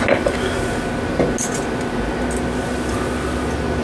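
A few light clicks and taps of small metal safety-razor head parts being handled, the loudest two right at the start, then a couple of faint ticks about one and a half seconds in.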